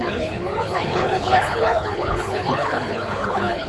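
Overlapping chatter of many diners talking at once in a busy restaurant dining room, with no single voice standing out.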